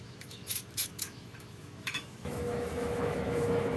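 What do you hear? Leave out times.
Scattered small metal clicks and clinks as loose steel bolts and nuts and the cage's metal frame bars are handled.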